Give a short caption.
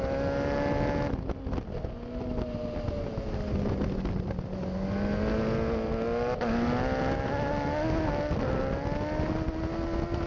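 Yamaha FZ1's inline-four engine running hard at speed.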